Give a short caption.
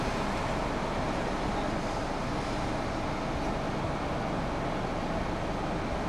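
Steady street traffic noise from cars passing on the road.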